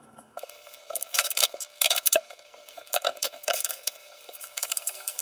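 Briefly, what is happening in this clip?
Glass jars, bottles and plastic containers clinking and knocking as they are picked up and set down on a granite bathroom counter.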